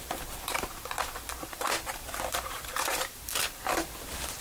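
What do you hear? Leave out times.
Plastic wrapping on a Panini Mosaic Choice football trading-card box and pack being crinkled and torn open by hand. Scattered crackles run throughout.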